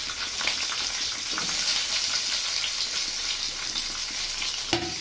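Chopped capsicum and tomato pieces sizzling and crackling in hot oil in a kadai (Indian wok), with a short knock about five seconds in.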